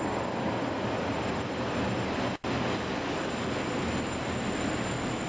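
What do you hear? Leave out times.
Diesel multiple unit moving along the platform close by: a steady rumble of its engine and wheels on the rails.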